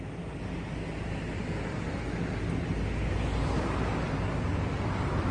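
A motor vehicle's engine running with a steady low hum, growing louder about two seconds in.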